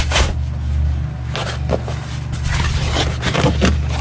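A sheet of corrugated cardboard laid over worm bin bedding and pressed flat by hand: a burst of rustling at the start, then a few brief scrapes and rustles, over a steady low hum.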